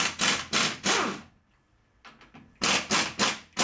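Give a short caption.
Impact wrench run in short bursts on the bolts of a Toyota Tundra rear differential carrier, several quick pulses at a time.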